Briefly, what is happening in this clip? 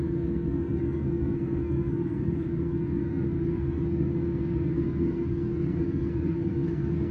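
Boeing 787-9 engines idling on the ground, heard from inside the passenger cabin: a steady hum with a constant drone over a low rumble.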